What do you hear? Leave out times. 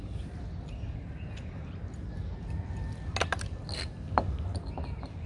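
Light clicks and taps of a small steel tool and a brass plate being handled on a concrete surface.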